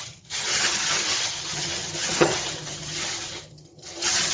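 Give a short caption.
Plastic roasting bag crinkling and rustling as hands work at its top, in two long stretches with a short silence between them.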